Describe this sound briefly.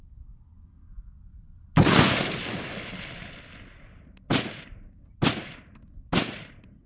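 AR-15 rifle firing six shots: one loud crack with a long echoing tail.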